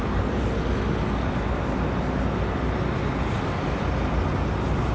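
Steady low rumble of city traffic and buses, with no distinct events.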